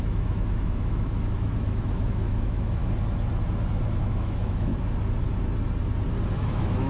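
Old carbureted truck engine running at a steady idle, a low even rumble. A steady higher-pitched whine joins near the end.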